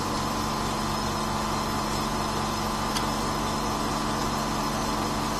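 Steady mechanical hum and whir of running workbench equipment, with a faint click about two and a half seconds in.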